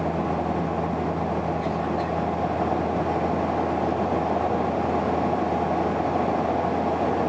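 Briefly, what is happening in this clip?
Steady cabin drone of a Saab 340B's General Electric CT7 turboprop engines and propellers in flight, heard from a seat beside the wing: a low, even hum with a steady higher whine over it.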